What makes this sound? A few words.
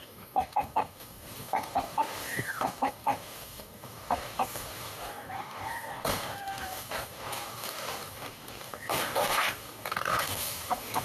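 chicken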